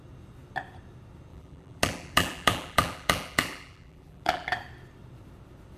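A hammer driving a 16-penny nail to punch a hole through a duct-taped sheet of tin. There is one tap, then six quick strikes at about three a second, then two more taps.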